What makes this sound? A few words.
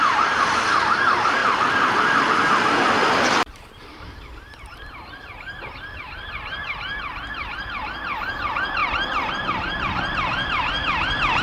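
siren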